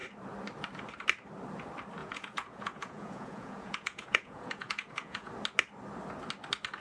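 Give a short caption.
Fast, continuous typing on a Royal Kludge RK71 mechanical keyboard: a dense run of keystroke clacks, some much louder than the rest.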